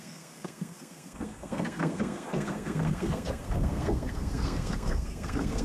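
Wind buffeting the microphone in a low, gusty rumble, with water slapping and splashing against a small boat's hull. It starts about a second in and grows louder; before that it is fairly quiet.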